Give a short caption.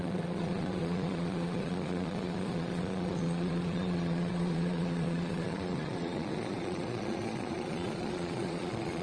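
Wirtgen W100H cold milling machine at work: its diesel engine runs with a steady low drone under a continuous even noise from the milling drum and loading conveyor.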